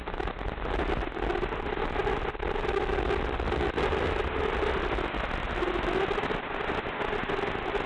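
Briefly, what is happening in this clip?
Tiny Whoop micro quadcopter's motors and propellers buzzing.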